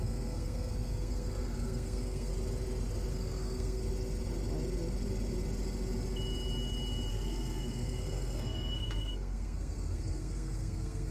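Combine harvester's engine running steadily, heard from inside the cab. A single steady high-pitched beep sounds for about three seconds past the middle, ending with a faint click.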